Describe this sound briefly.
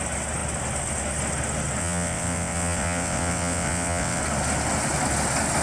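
Maxxi Bimo 102L rice combine harvester running steadily while cutting and threshing ripe rice, its engine and threshing mechanism making a continuous mechanical drone.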